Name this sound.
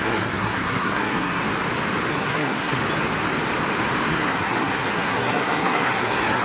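traffic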